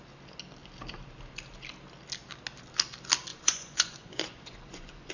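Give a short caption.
Close-miked chewing and biting of soya chunk Manchurian.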